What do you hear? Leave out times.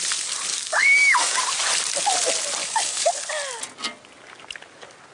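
Water poured from a bucket splashing over people's heads and bodies.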